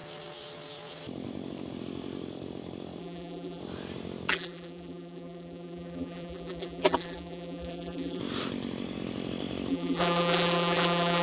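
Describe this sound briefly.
String trimmer running steadily as it cuts grass, its whine loud close up.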